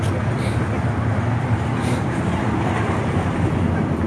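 Steady low rumbling outdoor street noise, with faint indistinct voices in it.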